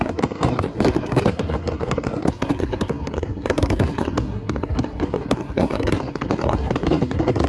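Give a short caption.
Large aerial fireworks display: a dense, unbroken barrage of shells bursting and crackling.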